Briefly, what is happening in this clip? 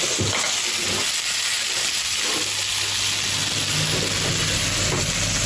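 Chopped tomatoes hitting hot oil in a frying pan with garlic, ginger and dried chillies.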